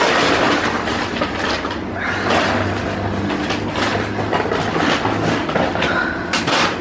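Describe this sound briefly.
Paper takeaway bag and food packaging rustling and crackling as the items are taken out.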